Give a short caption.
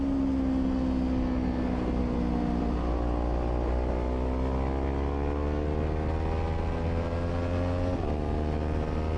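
Motorcycle engine at riding speed. Its pitch climbs in several runs under acceleration, broken by brief dips at the gear changes, with stretches of steady cruising and slowly falling revs as it slows. A steady low rumble of wind runs underneath.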